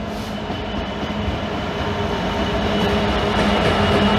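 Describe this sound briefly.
Three Freightliner Class 66 diesel locomotives running light past.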